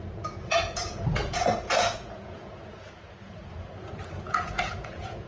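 Steel ladle and dishes clinking and knocking in a kitchen: a quick cluster of about five clinks about half a second in, then a few lighter ones near the end.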